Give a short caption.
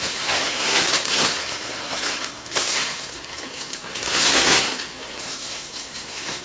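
Thin plastic carrier bag rustling and crinkling in irregular bursts as it is handled and filled.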